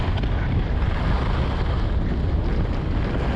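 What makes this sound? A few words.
skiing wind noise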